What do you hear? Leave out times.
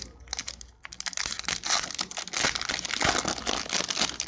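Foil wrappers of 2013 Panini Certified football card packs being torn open and crinkled in hand, in four bouts of crackling with short pauses between them.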